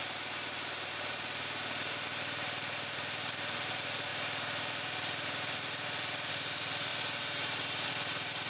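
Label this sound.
generator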